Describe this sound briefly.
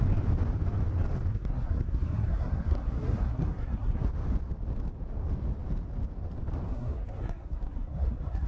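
Strong wind buffeting the microphone.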